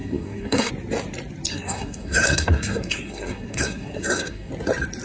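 Close-up chewing of fried rice and crispy fried anchovies: faint crunches and wet mouth clicks at irregular intervals.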